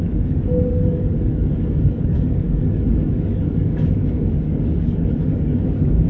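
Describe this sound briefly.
Airbus A319 cabin noise in the initial climb after takeoff: a steady low rumble of the jet engines and airflow, heard from inside the cabin.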